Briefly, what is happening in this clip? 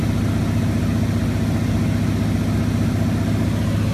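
Small propeller plane's engine and propeller droning steadily inside the cabin in flight, with air noise.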